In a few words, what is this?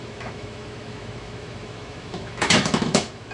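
plastisol injector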